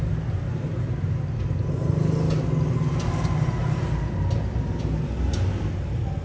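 Steady low engine rumble, with a few faint clicks over it.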